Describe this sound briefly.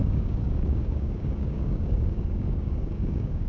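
BMW R1200GS flat-twin boxer engine running at road speed, mixed with wind and road rush on the on-bike microphone.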